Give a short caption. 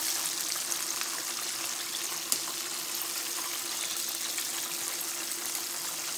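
Chicken deep frying in hot oil: a steady bubbling sizzle, with a couple of light clicks and a faint steady hum underneath.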